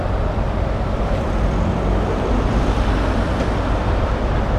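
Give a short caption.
Heavy diesel engine of a Liebherr LTM 1500-8.1 mobile crane running steadily, a low unbroken rumble with a faint steady whine above it and a few faint light clinks.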